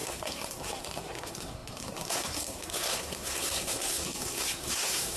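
Clear plastic sleeve crinkling and rustling as a rolled canvas is handled inside it and worked out of its open end, in uneven rustles that grow louder near the end.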